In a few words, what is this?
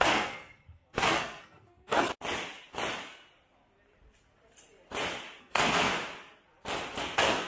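handgun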